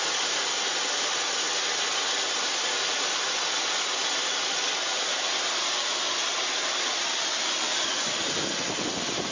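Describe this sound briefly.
Homemade turbojet built from a Volvo TD04HL-13G turbocharger running steadily.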